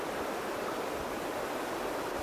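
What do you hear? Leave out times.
Shallow mountain stream flowing over pebbles and rocks, a steady rushing of water.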